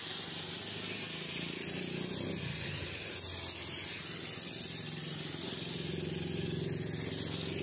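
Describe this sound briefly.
INGCO pneumatic air washing gun spraying car-shampoo water with compressed air.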